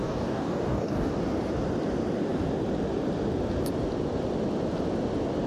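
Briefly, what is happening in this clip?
Steady wind noise buffeting the microphone over the constant wash of breaking surf.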